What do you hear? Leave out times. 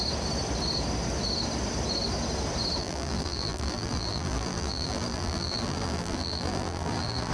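Crickets chirping in an even, unbroken rhythm, with a fainter steady insect trill above them. Beneath this, a wood campfire burns with a low hiss and a few faint crackles.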